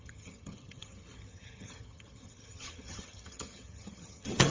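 Cardboard jigsaw puzzle pieces being picked up, shuffled and pressed together on a plastic tabletop: light scattered clicks and taps, with a sharper knock near the end.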